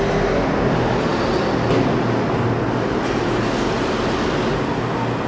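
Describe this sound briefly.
Steady low rumble and hiss of parking-garage ambience, like traffic and ventilation, with a few brief clicks.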